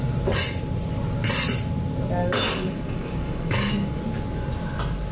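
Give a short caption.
Forks clinking and scraping against metal plates as noodles are stirred and lifted, in short strokes several times, over a steady low rumble.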